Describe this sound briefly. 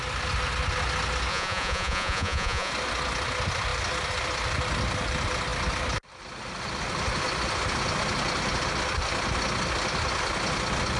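Heavy diesel engines of parked fire engines idling with a steady rumble, heard in several short segments that cut off abruptly.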